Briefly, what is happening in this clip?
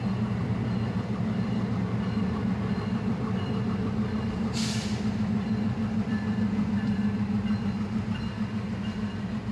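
Low, steady drone of a Canadian Pacific heritage passenger train's diesel locomotives moving slowly past, heard from inside a car.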